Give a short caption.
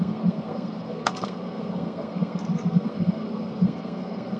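A few small, sharp plastic clicks and taps from the printer developer unit and its parts being handled during disassembly.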